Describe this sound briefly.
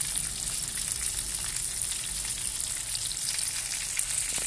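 Hot oil sizzling steadily around a thick steak of cá kẽm (grunt fish) frying in a nonstick pan, with scattered small crackles.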